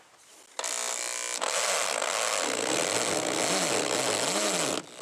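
Power drill with a 1/4-inch socket driving a self-tapping roofing screw into steel floor plate that is thicker than the screw is made for. The motor starts about a second in, then grinds louder under load, its pitch rising and falling as the screw bites. It stops near the end after a last short burst.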